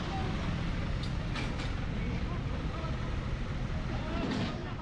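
Flatbed tow truck's engine running at idle, a steady low rumble, with a few short clicks about one and a half seconds in and a brief louder burst of noise about four and a half seconds in.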